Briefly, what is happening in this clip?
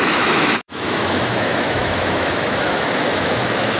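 Steady rushing noise with no distinct events.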